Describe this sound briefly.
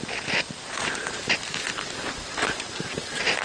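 Footsteps pushing through dense forest undergrowth, with irregular cracks of twigs and dry sticks snapping and leaf litter crunching underfoot.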